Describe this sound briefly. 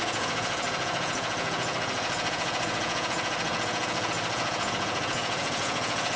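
Small gasoline engine of a portable bandsaw mill idling steadily.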